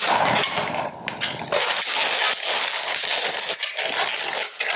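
Latex twisting balloons rubbing and squeaking against each other as a balloon figure is twisted and handled: a dense, scratchy run of rubbing with small clicks.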